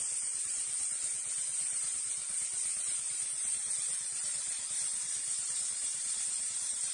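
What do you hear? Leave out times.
Walk-behind weed brush machine with a small petrol engine running steadily, its spinning brush scrubbing weeds out of the joints between paving stones. The engine drone is constant and joined by a strong, steady high hiss from the bristles on the stone.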